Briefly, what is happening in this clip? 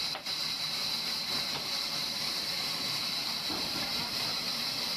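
Large vertical band saw running with its blade cutting through a log, a steady hissing whine.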